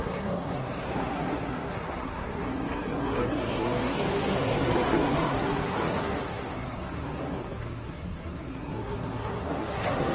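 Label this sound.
surf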